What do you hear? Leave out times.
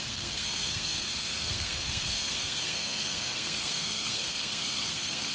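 Steady hiss of air escaping from a large 20.8R38 tractor-tyre inner tube, which shrinks slightly as it slowly deflates.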